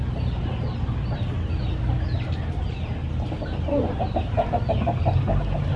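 Chicken clucking, with a quick run of clucks at about five a second starting about halfway through.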